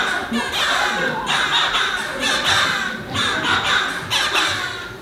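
Harsh squawking and cawing calls for a row of puppet birds, one call after another about once a second.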